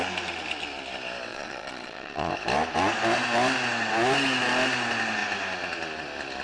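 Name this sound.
string trimmer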